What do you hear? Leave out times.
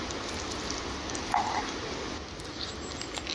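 Mostly quiet food handling.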